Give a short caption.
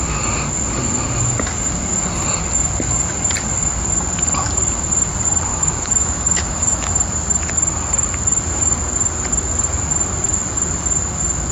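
Night insects calling in a steady, unbroken high-pitched drone over a low background rumble.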